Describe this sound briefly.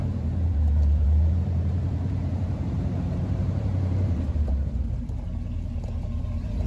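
1970s Ford F-series pickup's engine running as the truck drives and pulls in.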